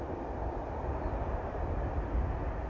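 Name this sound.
diesel locomotive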